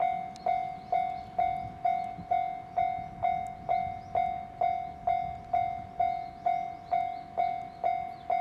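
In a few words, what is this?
crossing bell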